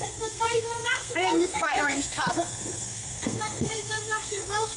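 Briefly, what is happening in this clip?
Children's voices talking, mostly one girl speaking close to the microphone.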